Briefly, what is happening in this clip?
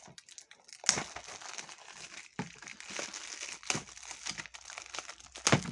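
Clear plastic shrink-wrap being torn and peeled off a Blu-ray case by hand.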